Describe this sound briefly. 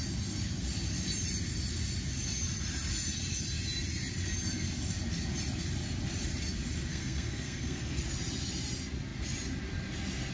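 Freight cars of a CSX manifest train rolling past close by: a steady rumble of steel wheels on rail.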